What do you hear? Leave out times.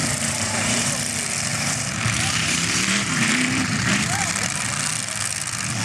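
Several demolition derby cars' engines revving hard and running together, pitch rising and falling as they accelerate and back off.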